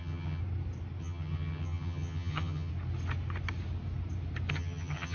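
Outdoor background with a steady low rumble. From about halfway in come scattered short, sharp high chirps and clicks while a picture book's pages are turned.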